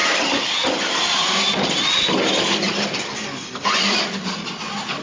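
Two radio-controlled monster trucks launching together off the start line and racing across a hard floor. A loud motor whine starts suddenly and rises and falls in pitch as they run.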